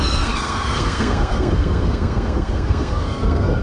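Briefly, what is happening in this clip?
Fire engine sirens sounding as appliances pass, several at once.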